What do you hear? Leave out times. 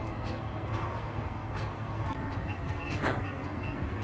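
Freight train of loaded stake flat wagons rolling past: a steady low rumble of steel wheels on the rails, with irregular sharp clicks and knocks and a few faint, brief squeals.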